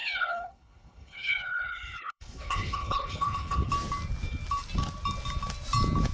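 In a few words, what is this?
cat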